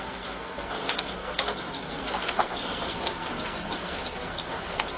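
Konica Minolta bizhub 367 copier running a double-sided copy job: a steady mechanical whir with repeated clicks as the document feeder and paper path handle the sheets, and a thin high whine setting in about a second in.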